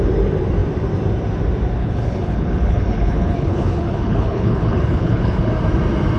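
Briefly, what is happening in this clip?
New York City subway train on the BMT Broadway Line running through the station with a steady rumble.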